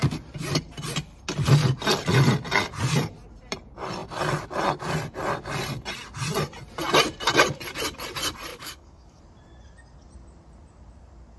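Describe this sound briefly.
Farrier's rasp filing the outer wall of a horse's hoof in fast back-and-forth strokes.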